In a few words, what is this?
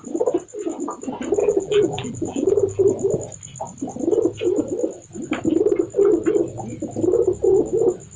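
pigeon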